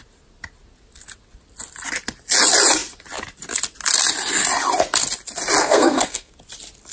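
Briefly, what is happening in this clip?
Tape being peeled off a stack of rigid plastic card top loaders in several rasping pulls.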